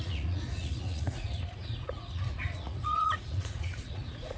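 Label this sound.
animal call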